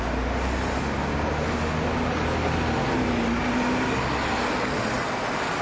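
Busy city street traffic: engines and tyres of cars and buses running past, with a heavy low rumble through the first half that then fades back into the general noise.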